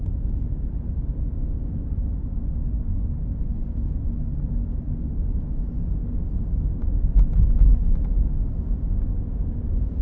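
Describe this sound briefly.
Car engine idling with a steady low hum, heard from inside the cabin.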